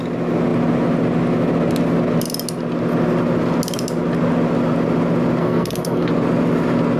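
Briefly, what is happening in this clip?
Hand ratchet wrench clicking in short bursts as a bolt is backed out of an engine case with a socket, over a steady low hum.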